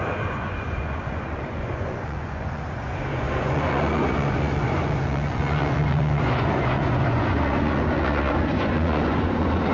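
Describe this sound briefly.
Twin-engine jet airliner taking off and climbing out.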